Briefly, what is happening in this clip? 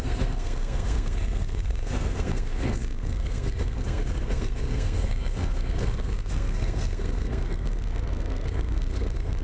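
Car driving at steady road speed, heard from inside the cabin: a constant low rumble of engine and tyre noise.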